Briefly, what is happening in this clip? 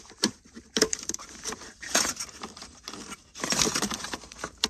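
Hands working a wiring harness and plastic connectors under a car's dashboard: rustling and scraping with scattered sharp clicks as the yellow airbag-controller plugs are pushed in and latched.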